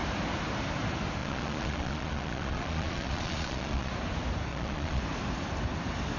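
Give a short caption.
Rough sea surf breaking and washing over rocks in a continuous noisy wash. Wind buffets the microphone, adding a heavy low rumble.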